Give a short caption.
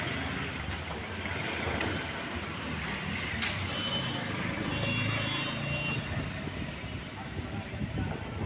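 Street ambience: indistinct voices and traffic noise.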